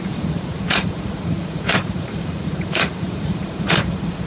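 Rubik's cube layers being turned, each turn giving a short, sharp click, about one a second.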